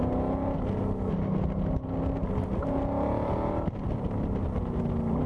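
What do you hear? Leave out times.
A Factory Five Racing Cobra replica's V8 engine, heard from the open cockpit.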